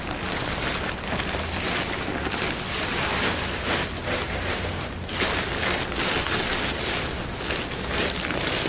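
Deflated inflatable kite's fabric canopy and struts rustling and crinkling as it is rolled up from the leading edge, the rolling squeezing the air out. The rustle is steady with many small irregular crackles.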